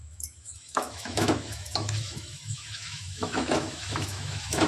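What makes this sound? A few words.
spatula on pan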